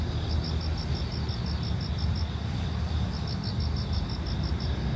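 Crickets chirping: runs of short, high, evenly spaced chirps, about five or six a second, over a low steady rumble.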